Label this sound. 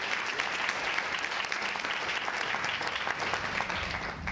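applause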